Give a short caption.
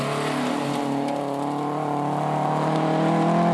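Historic rally cars driven flat out on a gravel special stage: a first car's engine climbs in pitch and changes gear as it comes through.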